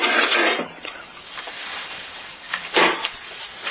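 Handling noise as a cordless drill is picked up: a rustle at first, then a single sharp knock about three seconds in, with a smaller click just after. The drill's motor is not run.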